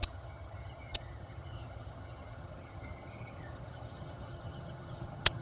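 Three sharp clicks of a Victorinox Tinker Small Swiss Army knife's blade and tools snapping into place against their backsprings, two about a second apart near the start and one near the end, over a low steady background hum.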